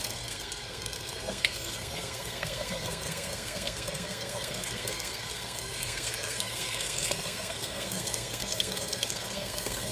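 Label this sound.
faucet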